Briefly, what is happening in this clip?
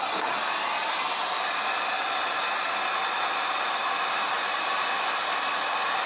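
A few handling clicks and knocks.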